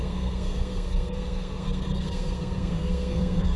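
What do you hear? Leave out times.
Fishing boat's engine running steadily at planing speed: an even hum over a low rumble, with wind noise on the microphone.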